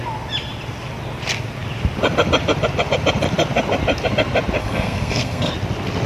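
An animal calling in a quick, even run of short pitched notes, about six a second, for some two and a half seconds starting about one and a half seconds in, like clucking.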